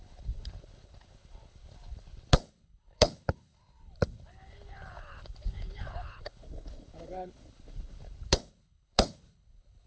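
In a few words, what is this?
shotgun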